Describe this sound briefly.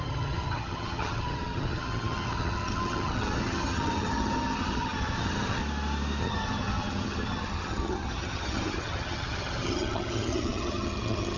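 CAT 938G wheel loader's diesel engine running and changing pitch as it works.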